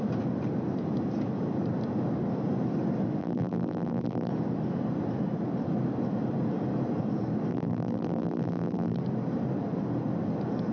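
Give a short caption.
Steady cabin noise of an Airbus A380-800 cruising at altitude: an even, low rumble of airflow and engines that holds at one level throughout.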